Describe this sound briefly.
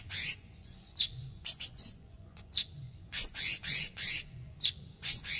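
Blue-winged leafbird (cucak cungkok) singing in harsh, dense bursts of high notes with short pauses between phrases.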